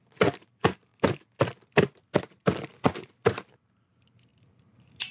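Schrade Uproar out-the-front knife stabbing into a heavy-duty cardboard box about nine or ten times in quick succession, roughly three sharp thunks a second, then a click near the end.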